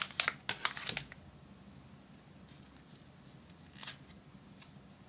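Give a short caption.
Foil-lined plastic tea pouch being opened and crinkled by hand as a pyramid tea bag is pulled out.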